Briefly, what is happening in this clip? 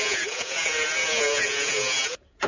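Angle grinder with a thin cutting disc cutting through the head of a rusted lower-arm bolt that has seized in its bush sleeve, running under load with its pitch wavering.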